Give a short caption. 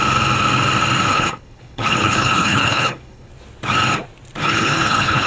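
Electric food chopper with a stainless steel motor head on a glass bowl, grinding pork into paste for meatballs. It is run in pulses.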